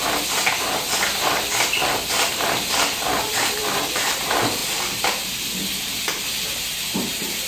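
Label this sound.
food chopper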